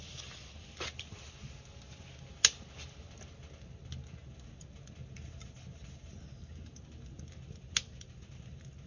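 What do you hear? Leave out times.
Wood fire crackling in a metal stove.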